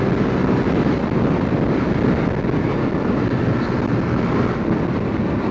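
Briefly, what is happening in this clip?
Motorcycle running at highway speed, about 60 to 85 km/h: a steady drone of engine, wind and tyre noise.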